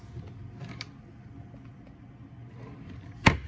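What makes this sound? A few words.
drawer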